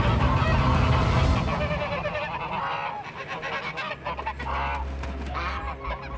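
Fowl honking in repeated short calls. A steady low hum comes in about three and a half seconds in.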